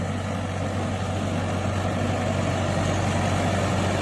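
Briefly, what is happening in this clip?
Mahindra Sarpanch tractor's diesel engine running steadily under load as it drags a rotavator through flooded paddy mud.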